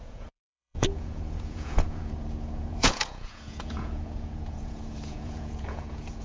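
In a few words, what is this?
shotgun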